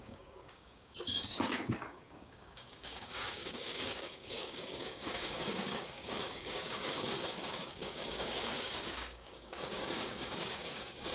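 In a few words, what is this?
wrapping paper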